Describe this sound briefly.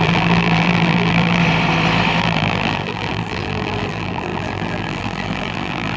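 Tractor engine running under load while its rear rotavator churns the soil, a steady mechanical drone.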